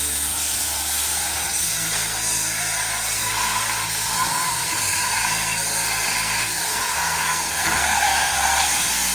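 Air-fed spray wand hissing steadily as it sprays a decarbonising cleaning foam, with a low steady hum underneath.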